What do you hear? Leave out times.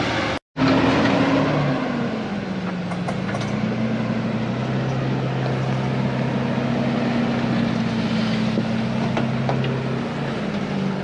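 Titan-swapped Nissan Xterra's V8 engine pulling at low revs as the truck crawls up a steep, sandy climb.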